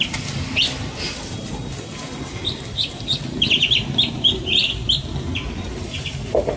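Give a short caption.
Ducklings peeping.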